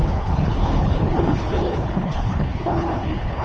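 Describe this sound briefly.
A Shin'etsu Line passenger train running at speed, heard from inside the passenger car: a steady rumble of wheels and running gear.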